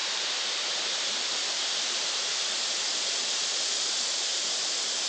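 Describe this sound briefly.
Steady rush of water pouring over a small creek dam.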